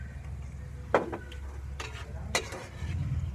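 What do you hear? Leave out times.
Cooking utensil stirring and scraping in a pan of frying food, with a few sharp clinks against the pan.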